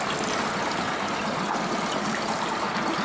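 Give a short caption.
Water lapping and trickling against the hull of a small inflatable dinghy, with a few light knocks.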